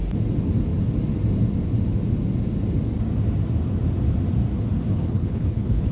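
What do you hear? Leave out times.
Steady low rumble of a Boeing 737-500's cabin in flight during descent: the CFM56-3 turbofans and the airflow over the fuselage.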